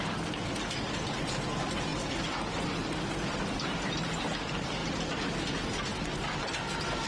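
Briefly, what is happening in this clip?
Steady outdoor crackling and hissing noise with many fine clicks, over a low steady rumble.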